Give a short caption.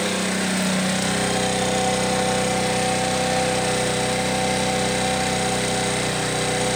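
Scooter engine of a homemade trike running steadily at idle.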